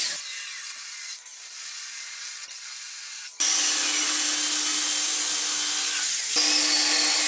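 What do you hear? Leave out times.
Corded Makita electric chainsaw running and cutting into solid wood, the motor's steady whine under the chain's rasp. The sound breaks off and restarts abruptly several times.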